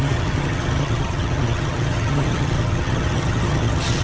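Steady low rumble of road vehicles, idling and passing engines, with a brief hiss near the end.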